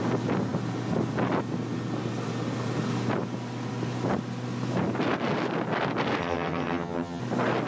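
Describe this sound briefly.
Motorboat engine running steadily at speed, with a steady hum under the rush of water.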